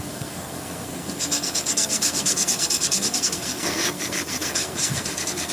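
Red felt-tip permanent marker scribbling on paper, shading in a circle: faint, fast scratching of quick back-and-forth strokes, starting about a second in.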